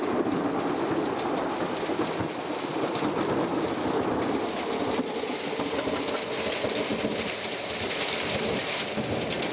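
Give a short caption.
Thunder rolling over steady rain.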